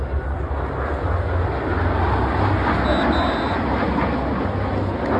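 Jet engine noise from a Blue Angels F/A-18 Super Hornet flying past, a loud, steady rumble that swells slightly in the second half.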